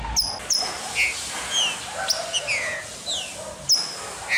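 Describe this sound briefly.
Green-winged saltator (trinca-ferro) calls.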